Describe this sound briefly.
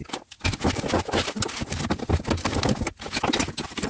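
Irregular small clicks, scrapes and rattles of hand tools working at the screws and clips holding the fuel and brake lines under a car, trying to get them undone.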